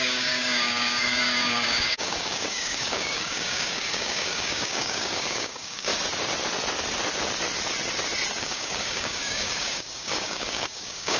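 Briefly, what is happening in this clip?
Angle grinder with a thin cutting disc cutting into a cast aluminium engine sump: a harsh, steady cutting noise over the motor's whine.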